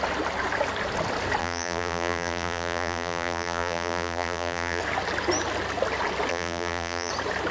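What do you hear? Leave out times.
Small shallow creek flowing: a faint, steady rush of running water.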